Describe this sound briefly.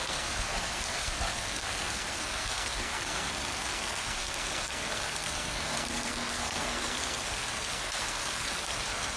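Heavy rain pouring steadily: an even hiss with scattered sharp taps of large raindrops.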